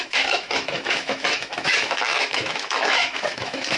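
Inflated latex modelling balloons squeaking and rubbing against each other as they are twisted and pressed together by hand, in a run of irregular short squeaks, the loudest about two seconds in.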